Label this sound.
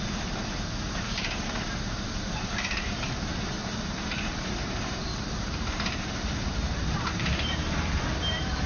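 motor hum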